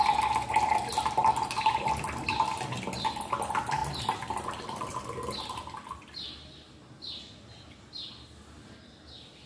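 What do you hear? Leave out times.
Three sharp knocks in quick succession.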